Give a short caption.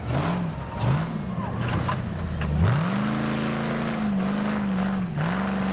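Competition off-road truck's engine revved hard over and over.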